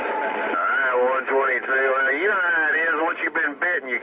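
Another station's CB transmission coming through the Stryker SR-955HP's speaker: a narrow, radio-sounding band of static as the carrier keys up, then a man's voice talking from about a second in.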